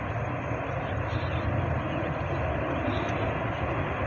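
Steady low rumble of the burning blown-out gas well, a continuous noise heard from a distance.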